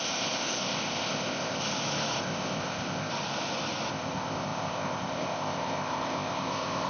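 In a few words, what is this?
jet airliner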